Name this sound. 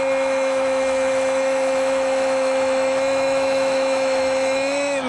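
commentator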